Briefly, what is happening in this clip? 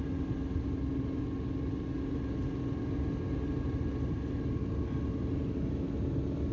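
Car driving, heard from inside the cabin: a steady low engine and road rumble with a constant hum.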